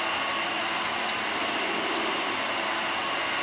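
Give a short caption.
Multi-head stone polishing machine running: a steady, even mechanical noise from its motors and spinning polishing heads, with a faint steady high whine and stretches of extra hiss that come and go.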